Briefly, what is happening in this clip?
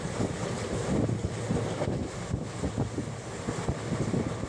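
Steady rumble and rattle of an Indian Railways passenger coach running at speed on the rails, heard from its open doorway with wind on the microphone.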